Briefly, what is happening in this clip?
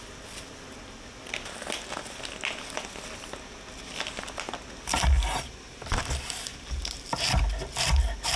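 Kitchen handling sounds: a run of irregular knocks and taps on wood and dishes.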